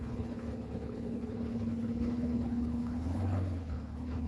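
Engine of a lifted Jeep rock crawler running hard under load as it climbs a steep rock slope, a steady drone with a deep rumble that swells briefly about three and a half seconds in.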